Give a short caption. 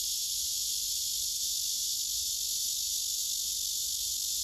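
Male cicadas singing: one steady, unbroken high-pitched buzz.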